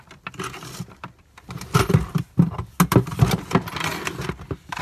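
Metal hand tools clinking and rattling as someone rummages through them looking for a pair of needle-nose pliers. There are a few light ticks at first, then a busier run of irregular knocks and clatters from about two seconds in.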